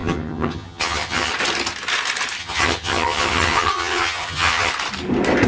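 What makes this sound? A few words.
plastic bag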